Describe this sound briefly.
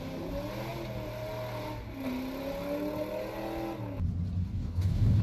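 Ford F-150 pickup's engine revving in several surges while driving off-road, its pitch rising with each push of the throttle and settling between them.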